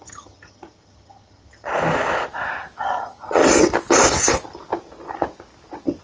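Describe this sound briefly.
Close-miked eating of a soft, wet potato and tomato gratin: chewing and mouth noises in irregular noisy bursts with quiet gaps between.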